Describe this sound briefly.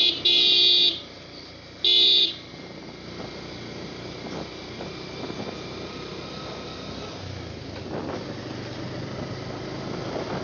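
Motorcycle running along a dirt road.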